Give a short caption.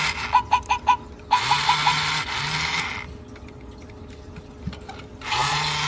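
Hands handling the opened plastic shell and gear mechanism of a Poo-Chi robot dog: rapid irregular plastic clicks and rubbing, broken into several short pieces by abrupt cuts.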